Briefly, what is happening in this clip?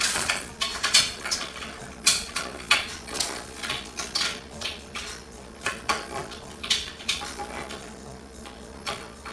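Scattered light clicks and knocks of metal cart parts being handled as a curved steel handle is fitted to the cart's frame.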